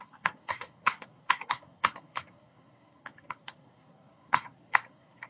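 Typing on a Commodore 128's keyboard: irregular key clicks as a modem dial command is entered, with a short pause about two and a half seconds in.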